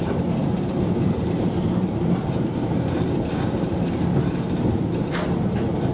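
Heritage electric tram running along its track, heard on board: a steady low noise of wheels on rails, with two sharp clicks about a second apart near the end.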